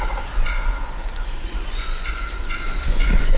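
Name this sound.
turkey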